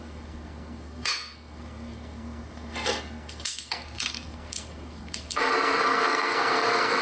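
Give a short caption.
A steel scribe scratches in short strokes around a template on a black sheet of handle material.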